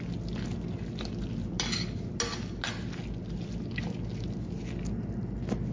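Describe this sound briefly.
A spoon stirring macaroni and béchamel sauce in a bowl, the soft sticky mixing broken by a few sharp clinks of the spoon against the bowl.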